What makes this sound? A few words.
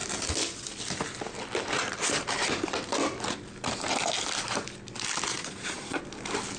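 plastic wrap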